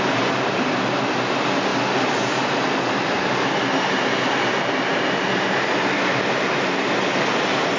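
R142 subway train with Alstom ONIX propulsion pulling out of the station and picking up speed, its cars running close past: a loud, steady rush of wheels on rail and car noise.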